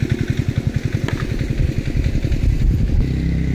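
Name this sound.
cricket bat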